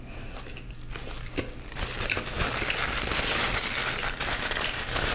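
Close-miked chewing of a mouthful of shrimp and cheese pizza: scattered small clicks at first, then a dense, steady crackle from about two seconds in.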